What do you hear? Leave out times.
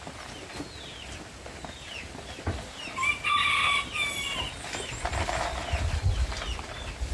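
Chickens calling.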